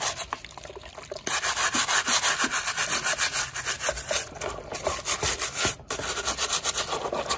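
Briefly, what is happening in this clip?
Repeated abrasive rubbing strokes, as in sanding or scrubbing by hand.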